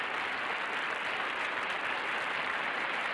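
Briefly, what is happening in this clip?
Studio audience and panel applauding, a steady, dense clapping.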